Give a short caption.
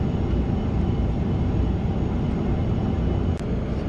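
Steady cabin noise of a Boeing 777-300ER in cruise: an even, low roar of airflow and engines.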